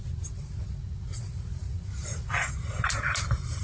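Small plastic parts of a tiny-whoop drone handled on a cutting mat. It is near quiet at first, then soft rustling begins about two seconds in, with two sharp clicks a quarter of a second apart near the end as the clear plastic ducted frame is picked up and moved.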